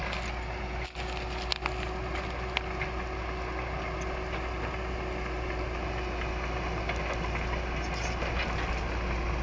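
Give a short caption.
Caterpillar hydraulic excavator's diesel engine running steadily at a distance, with a few brief knocks.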